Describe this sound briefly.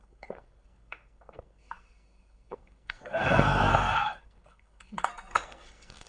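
A man drinking from a glass, with a few soft clicks and swallows.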